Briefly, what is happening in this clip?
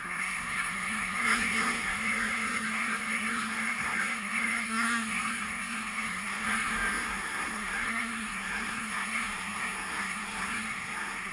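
Snowmobile engine running at a steady speed.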